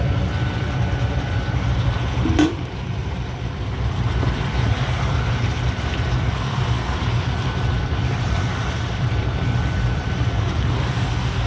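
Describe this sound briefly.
Stew simmering and sizzling in a pan over a steady low hum.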